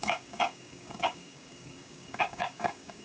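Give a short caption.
Kitchen knife chopping garlic on a bamboo cutting board: quick runs of sharp taps of the blade on the wood, broken by short pauses.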